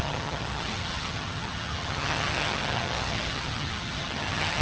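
A steady rushing hiss outdoors, with wind buffeting the microphone as a low rumble for about the first two seconds.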